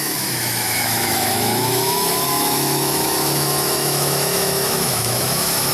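Oshkosh M1070 tank transporter's diesel engine running under load as the truck hauls a lowboy trailer past. The engine note rises in pitch about one and a half seconds in and then holds steady.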